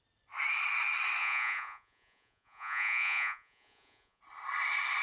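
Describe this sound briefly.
Hand-welded stainless steel Aztec death whistle blown in four loud blasts.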